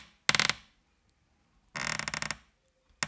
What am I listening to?
Sound effects > Objects / House appliances
Variations on a squeaky window, for the needs of a movie.